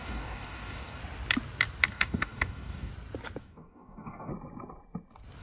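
Potatoes and onions sizzling in a hot frying pan, with a quick run of sharp clicks and pops about one to two seconds in as the food is tossed. The sizzle drops away for about a second and a half past the middle, then returns.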